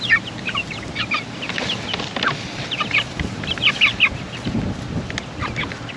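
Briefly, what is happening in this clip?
A flock of young chickens calling in many short, quick notes as they crowd around to be hand-fed.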